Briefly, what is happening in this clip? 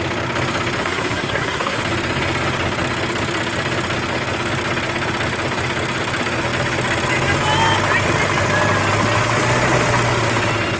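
JCB 3DX backhoe loader's diesel engine running steadily.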